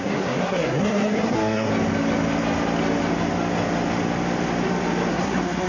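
Motorboat's 115-horsepower engine running steadily under way, with a steady hiss of water and wind over it.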